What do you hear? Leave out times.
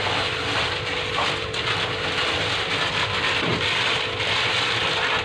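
Spiced sauce simmering in a wok on an induction cooker.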